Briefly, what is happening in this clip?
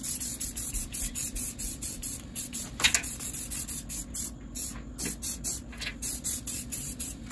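Aerosol spray-paint can hissing in many short bursts.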